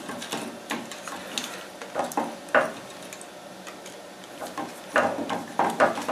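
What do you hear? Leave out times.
Screws being driven by hand with a screwdriver through a vinyl cover plate into a blue plastic electrical box.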